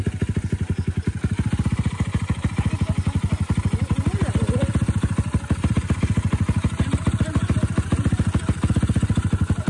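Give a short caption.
Small motorcycle engine running loud and steady with rapid, evenly spaced exhaust pulses while it is being tuned.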